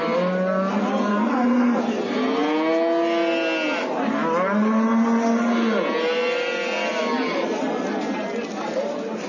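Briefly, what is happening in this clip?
Cattle mooing: a run of long, overlapping calls one after another, each rising and falling in pitch.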